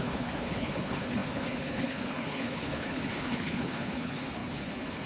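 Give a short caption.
Christ Genius Vitesse automatic car wash running: a steady loud rush of machinery.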